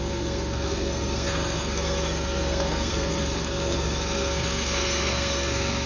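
Steady motor hum holding one pitch, over a faint hiss of vegetables frying in the pan.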